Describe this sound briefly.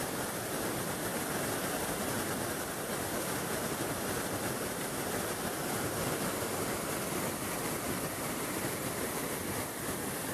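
Waterfall pouring into a plunge pool at close range: a steady rush of falling and splashing water.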